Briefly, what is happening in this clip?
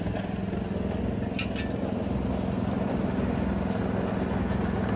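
Portable cement mixer running with a steady hum, its drum turning as wet concrete is tipped out and slides into a trench formwork.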